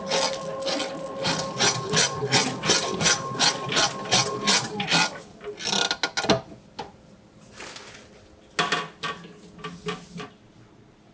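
Commercial bakery mixer kneading butter into a large batch of bread dough with its dough hook: a steady motor hum with rhythmic knocking of the dough against the steel bowl, about three to four beats a second. The mixer stops about halfway through, leaving a few scattered knocks and rubbing as the dough is handled in the bowl by hand.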